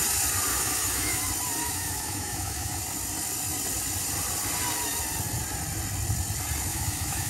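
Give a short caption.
Rotary tool spinning a rotary file against a wax ring blank, a steady whir with a hiss.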